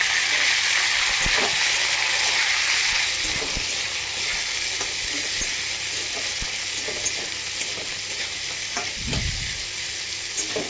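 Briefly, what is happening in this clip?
Chopped vegetables (cauliflower, carrots, green beans) sizzling in hot oil in a kadai, being stirred with a metal spatula that ticks and scrapes against the pan.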